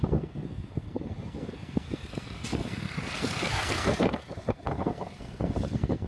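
Enduro trail motorcycle engine coming up a gravel track and passing close by. It is loudest and brightest as it goes past, about two and a half to four and a half seconds in, then fades as the bike rides away, over an irregular low rumble of wind buffeting.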